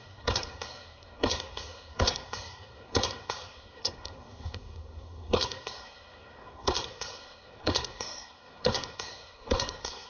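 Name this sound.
rifle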